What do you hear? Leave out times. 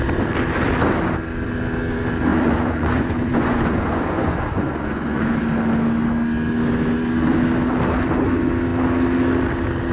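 Yamaha YZ250 two-stroke dirt bike engine running hard under load.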